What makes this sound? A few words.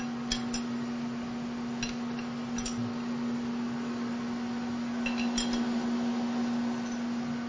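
wrench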